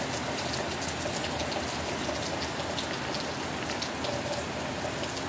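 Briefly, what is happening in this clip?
Steady heavy rain falling, with many individual drops ticking sharply close by.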